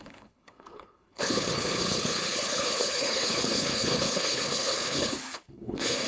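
Electric drill with a hole saw cutting through a panel for the radiator hoses. It starts about a second in and runs steadily, stops for a moment near the end, then starts again.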